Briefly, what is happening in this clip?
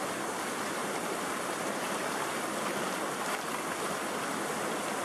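River rapids rushing steadily over rocks, a constant even roar of white water.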